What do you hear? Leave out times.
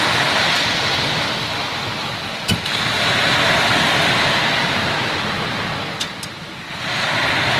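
Sea waves breaking and washing on the shore.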